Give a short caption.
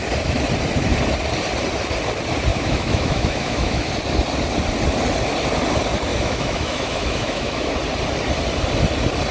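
Sea surf breaking and washing onto a sandy beach, with wind buffeting the microphone.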